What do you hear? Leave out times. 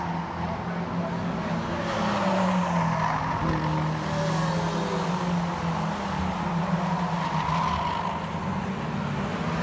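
Saloon stock cars racing round the oval, a pack of engines running hard, with several cars passing one after another. The engine note swells and fades with each pass.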